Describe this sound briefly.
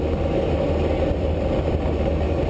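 Light training aircraft's engine running steadily at takeoff power, heard inside the cockpit.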